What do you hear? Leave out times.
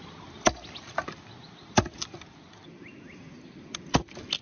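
Hard chopping strikes into wood.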